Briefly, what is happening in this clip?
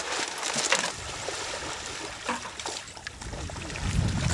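Water splashing in a catfish pond.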